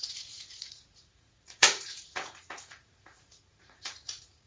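Jewelry being handled: a few light clicks and rustles, the sharpest about two seconds in.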